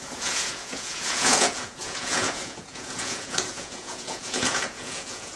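Nylon fabric of an avalanche airbag backpack rustling and swishing under the hands as it is handled, in a series of brushing strokes.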